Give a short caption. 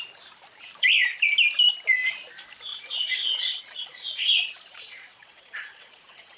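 Orange-headed thrush singing a long run of short, quick phrases of high, rapid notes, with brief pauses between the phrases.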